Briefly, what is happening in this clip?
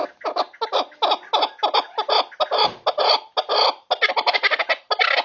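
Chukar partridge calling.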